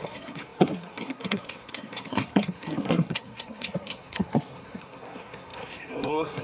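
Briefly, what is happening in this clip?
Indistinct voices with scattered sharp knocks and clatter, from gear being handled around canoes beached on a shingle shore.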